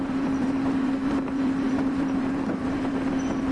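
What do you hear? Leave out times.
Inside a moving electric train: steady running noise of wheels on rail, with a low hum held at one pitch.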